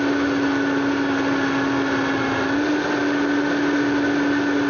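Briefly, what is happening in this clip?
Countertop blender motor running and churning a thick load of frozen fruit and vegetables into a smoothie.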